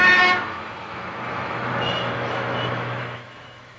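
A vehicle horn honks once at the start over city road traffic, then the steady noise of passing engines and tyres, fading out near the end.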